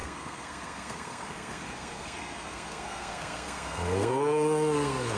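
A man's long, drawn-out "wow" about three and a half seconds in, its pitch rising and then falling, over steady background noise. A brief low thump comes just after the start.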